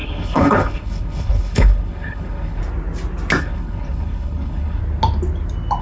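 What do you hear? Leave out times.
Kitchenware handled on a wooden countertop.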